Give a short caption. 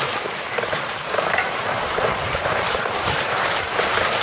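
Tall grass and brush swishing and scraping against a recumbent quad bike as it rolls along an overgrown dirt trail, with many small clicks and knocks from the bike going over rough ground.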